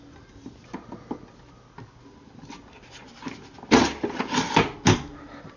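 A 3.5-inch hard drive being pushed down into a bay of a StarTech four-bay SATA docking station: a few faint clicks, then a scraping slide about three and a half seconds in and a sharp click about a second later.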